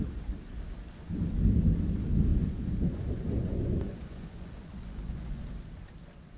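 Steady rain with a long roll of thunder that swells about one and a half seconds in and slowly dies away.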